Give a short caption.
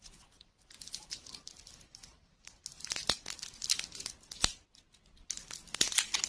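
Plastic lollipop wrapper being crinkled and torn open by hand.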